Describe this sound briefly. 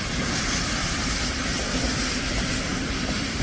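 Two steam tank locomotives, LNWR Coal Tank no.1054 leading, working a passenger train away.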